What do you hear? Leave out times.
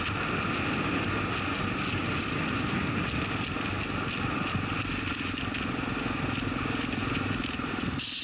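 Kawasaki KLR650 single-cylinder four-stroke motorcycle engine, fitted with a 42 mm Mikuni flat-slide carburettor, idling at a stop.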